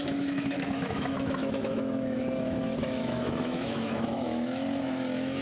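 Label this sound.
SUV engine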